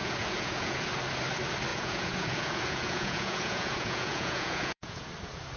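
Steady rushing noise with no distinct events, like running water. It cuts off abruptly about four and a half seconds in, then carries on as a quieter hiss.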